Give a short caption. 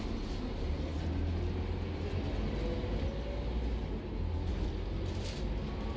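Scania K230UB city bus under way, heard from inside the passenger saloon: the steady low rumble of its nine-litre five-cylinder diesel engine with road noise, and a few short rattles.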